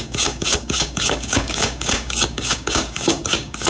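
A tarot deck being shuffled by hand: a rapid, irregular run of short papery card clicks, several a second.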